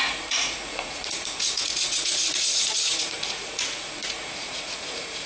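Small metal parts of a spinning fishing reel clicking and clinking as the reel is taken apart by hand: two sharp clicks, then a quick run of light metallic clinks for about two seconds, and a couple of last ticks.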